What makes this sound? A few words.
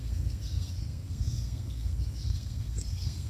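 bird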